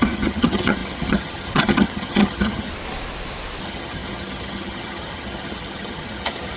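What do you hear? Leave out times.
Plastic clicks and knocks of NP-F camera batteries being set into a four-bay desktop charger and pressed down onto its contacts.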